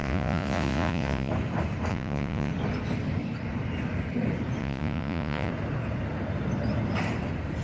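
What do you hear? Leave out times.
Freight train cars rolling past at speed: a steady rumble of steel wheels on rail, with scattered clacks as wheels cross rail joints.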